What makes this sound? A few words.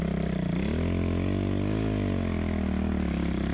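motorcycle engine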